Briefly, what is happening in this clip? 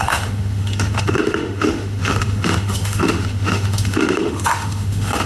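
Ice being crunched and chewed between the teeth: clusters of sharp cracks and crunches with short pauses between, over a steady low hum.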